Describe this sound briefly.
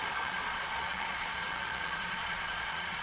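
Hankyu 9300 series electric train running between stations, heard from inside the car: a steady rumble of wheels on rail with a constant high whine.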